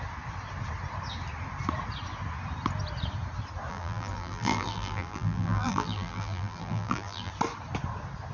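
Tennis rally: sharp pops of rackets striking the ball and the ball bouncing on the hard court, about six in all, the two loudest near the middle and near the end.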